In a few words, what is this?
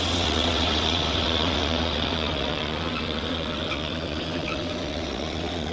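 tractor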